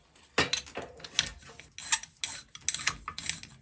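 Hand reassembly of a UV water sterilizer: irregular clicks and knocks with light rubbing as the black plastic end cap is fitted over the bulb and onto the threaded stainless-steel housing. A sharp click starts it, and another comes about three-quarters of half a second in.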